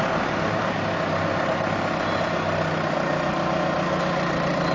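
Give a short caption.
Forklift engine running steadily.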